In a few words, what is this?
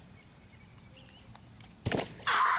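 person falling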